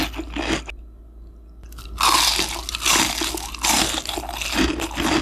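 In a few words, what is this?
eating crunchy food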